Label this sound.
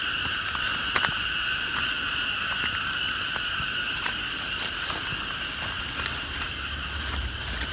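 insects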